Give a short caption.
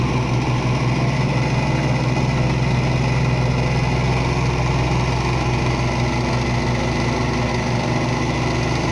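Vibratory plate compactor's small engine running steadily as the plate is walked over freshly laid concrete paving tiles, shaking them down into their bed.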